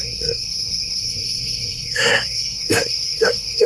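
A man sobbing in short, catching breaths, several of them from about halfway, the sharpest near the end, over the steady high chirring of night insects.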